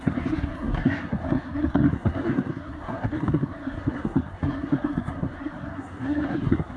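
Dog sled running over snow behind a team of sled dogs: the runners scrape along the snow, with rapid, uneven knocks and thuds from the sled and the dogs' footfalls.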